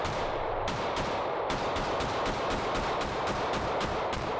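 Rapid semi-automatic pistol fire: a fast, even string of shots, about four a second, their echoes running together. The string stops near the end.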